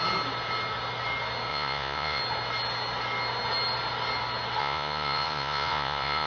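HO-scale model train running on a layout: a steady hum with an even wash of background noise, no distinct clicks or knocks.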